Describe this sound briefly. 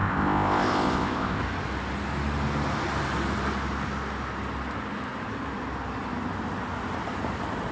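Road traffic: cars passing on a wide multi-lane road.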